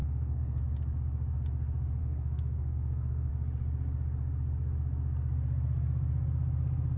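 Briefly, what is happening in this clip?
Big-block V8 of a GMT400 K2500 Suburban at a steady highway cruise, a constant low drone with road rumble heard from inside the cab.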